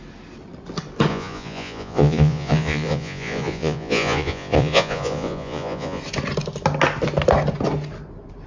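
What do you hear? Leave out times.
Tableware being handled on a table: a stainless tumbler and its lid and a ceramic coffee dripper clink and knock.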